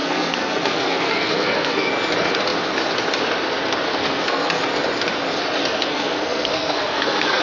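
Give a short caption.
Three-rail O-scale model train running along the track.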